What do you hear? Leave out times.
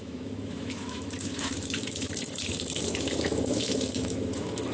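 Water running from an outdoor tap and splashing onto the ground, with scattered crackling clicks.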